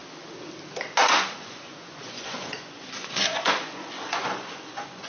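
Handling noises as a webbing strap is pulled loose from a soft-sided cooler and the cooler and a pink foam-board sled are moved on a tabletop: a brief, loud rasp a little under one and a half seconds in, then a few smaller knocks and scrapes around three and a half and four and a half seconds in.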